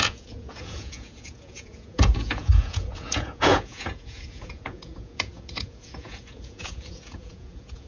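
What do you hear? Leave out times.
Scattered light clicks and knocks of hobby tools and small plastic model-kit parts handled on a workbench.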